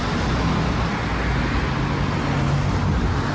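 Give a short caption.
Street traffic: a steady rumble of cars on the road.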